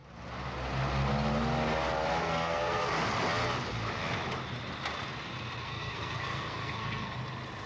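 Motor truck engine running, fading in and loudest in the first few seconds with a wavering whine over a steady low drone, then running more quietly and steadily with a couple of sharp clicks.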